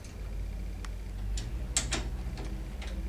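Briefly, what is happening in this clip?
Box wrench clicking on the lock nut of a bolt-through wheelchair wheel lock as it is tightened: about a dozen sharp metal clicks, unevenly spaced.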